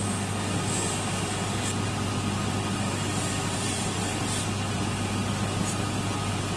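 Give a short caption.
Electric polishing machine running steadily with a low motor hum, its Scotch-Brite deburring wheel spinning. Several times a scissor blade is pressed against the wheel, giving short bursts of high scrubbing hiss as the burrs are taken off the sharpened edge.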